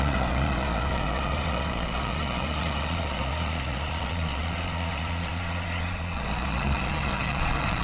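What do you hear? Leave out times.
Kubota B2420 compact tractor's three-cylinder diesel engine running under load as it pulls a ridger through the soil.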